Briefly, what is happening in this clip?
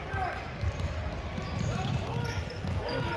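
Basketball being dribbled on a hardwood gym floor, with players' running feet and indistinct voices of players and spectators echoing in a large gym.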